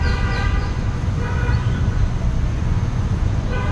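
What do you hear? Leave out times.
City road traffic beyond the park.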